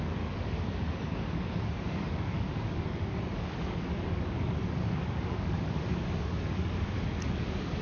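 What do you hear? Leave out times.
Steady city road traffic noise, a constant low rumble of passing cars and buses with no single vehicle or event standing out.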